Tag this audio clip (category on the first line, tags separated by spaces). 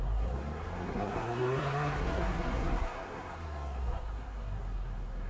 Sound effects > Vehicles
automobile car Cayenne engine motor porsche rev revving vehicle